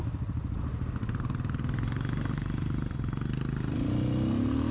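ATV engine running steadily off-road, then revving higher about four seconds in.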